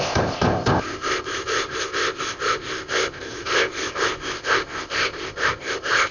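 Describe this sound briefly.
Hammer driving nails into pine boards in quick runs of sharp blows, several runs with short pauses between them.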